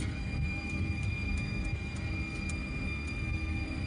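Fokker 100 cockpit noise on the ground after landing: a low, uneven rumble with steady high whines from the engines and cockpit equipment. Sharp, short clicks are scattered through it as switches on the overhead panel are set.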